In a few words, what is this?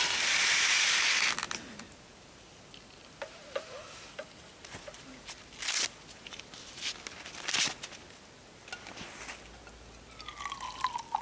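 food preparation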